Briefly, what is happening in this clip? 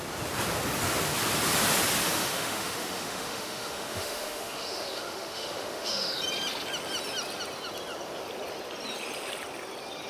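Sea surf washing and breaking against shoreline rocks, swelling and ebbing.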